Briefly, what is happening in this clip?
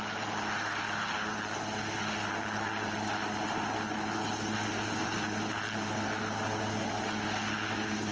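French Army Puma-type twin-turbine military helicopter running steadily close by: a constant turbine whine over the deep drone of the main rotor.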